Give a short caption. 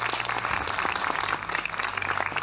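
Audience applauding, many people clapping in a dense, steady stream.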